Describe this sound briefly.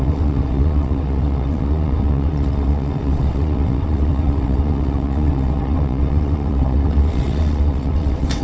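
Train running on rails, a steady rumble of wheels and carriage throughout.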